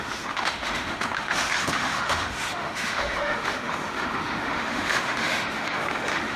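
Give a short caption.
Ice hockey in play: skate blades scraping and carving the ice, with many sharp clacks of sticks on the puck and on each other.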